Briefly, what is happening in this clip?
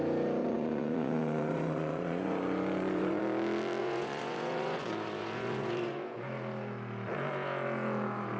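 Toyota Supra GT300 race car's 3.4-litre V8 running hard, its pitch climbing and falling again several times as the revs rise and drop.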